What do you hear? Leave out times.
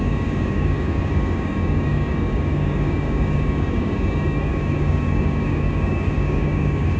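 Airliner cabin noise in flight: a steady, loud rumble of engines and airflow with several steady high-pitched tones over it, unchanging throughout.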